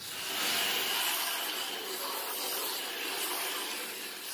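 Garden hose spray jetting water against an aluminum pontoon tube and its trailer: a steady hiss of spray that starts just after the beginning, rinsing off the cleaner.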